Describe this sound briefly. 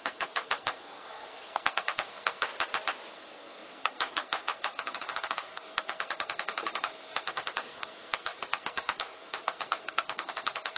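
Hand hammer striking a glowing wrought-iron and 1084 high-carbon steel knife blank on an anvil, forging the blade to shape.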